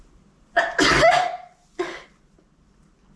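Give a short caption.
A woman sneezing into a surgical face mask.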